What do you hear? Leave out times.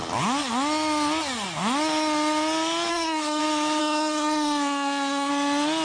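Large chainsaw cutting into the base of a big tree trunk during felling.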